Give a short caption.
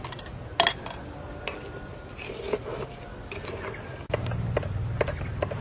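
Spoon clinking against a glass of ice and passion fruit pulp: a few scattered sharp taps.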